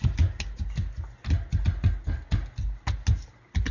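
Quick, irregular thumps and clicks, several a second, from a child's feet stamping and hopping on a wooden floor as he dances.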